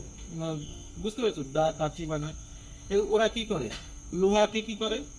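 A man talking in Bengali in short phrases, over a steady high-pitched whine in the background.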